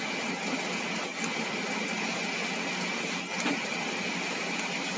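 Steady background hiss with a faint high whine, broken by a couple of soft clicks about one and three and a half seconds in.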